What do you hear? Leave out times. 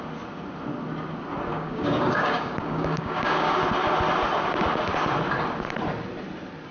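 Caterpillar hydraulic excavator demolishing a building: engine and hydraulics running steadily while debris crunches and clatters in waves.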